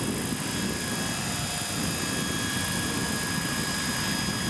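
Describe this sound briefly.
Hurricane 550 radio-controlled model helicopter in flight, its rotor and drive running with a steady whine.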